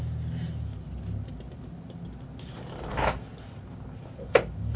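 Laminated magazine pages being handled: a low rumble in the first second or so, a short rustle of the pages about three seconds in, and two light clicks near the end.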